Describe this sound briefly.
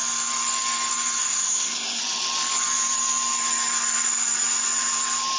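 Handheld pencil grinder running at high speed with a small mounted stone, grinding inside the drift slot of a steel taper adapter.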